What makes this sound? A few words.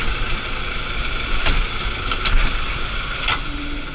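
warning buzzer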